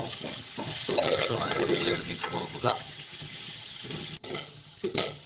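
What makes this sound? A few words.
frying food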